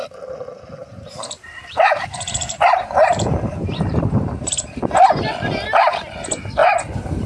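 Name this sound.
dog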